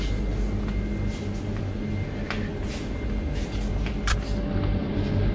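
Steady low hum of a convenience store's refrigerated drink coolers and air conditioning, with a few light clicks and one sharper click about four seconds in.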